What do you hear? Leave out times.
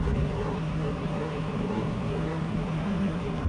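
A steady mechanical hum with several fixed pitches, from a running appliance in the room.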